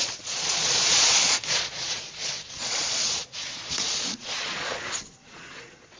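Rustling and rubbing close to the microphone in uneven stretches, with a single sharp click about four seconds in.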